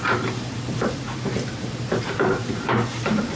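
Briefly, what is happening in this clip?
Scattered light clicks and knocks of food preparation: a plastic feta tub being opened and a knife cutting feta on a plastic cutting board.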